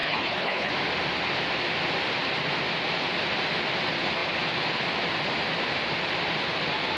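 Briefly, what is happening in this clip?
Heavy typhoon rain pouring steadily, a dense even hiss with no let-up.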